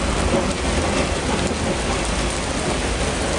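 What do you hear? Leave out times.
Heavy rain pouring onto a flooded street, steady and loud.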